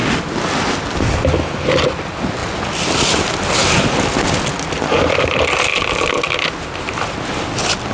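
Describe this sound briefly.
Chunky orchid potting substrate being scooped by hand and worked into a plastic pot, crackling and scraping.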